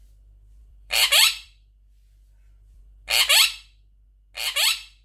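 Monk parakeet (Quaker parrot) giving three short, loud two-syllable calls, its mimicked 'baby'.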